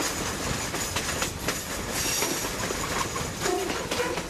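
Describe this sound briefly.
Passenger train running along the track, heard from aboard a coach: a steady rumble and clatter of steel wheels on the rails.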